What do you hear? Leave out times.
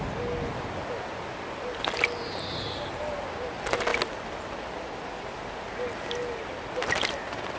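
A small bird splashing as it bathes in a shallow birdbath.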